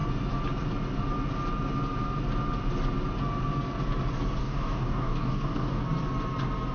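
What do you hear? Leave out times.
Fendt Vario tractor heard from inside the cab while driving: a steady engine drone with a high whine from the drive that drifts slightly in pitch.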